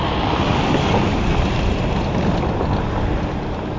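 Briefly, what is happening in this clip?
A vehicle driving along a dirt track.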